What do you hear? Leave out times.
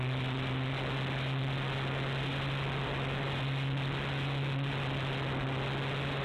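Loud, steady drone of a HobbyZone Super Cub's electric motor and propeller in flight, heard through the onboard camera's microphone close to the motor, with the rush of air over the plane; the pitch holds nearly level, wavering slightly now and then.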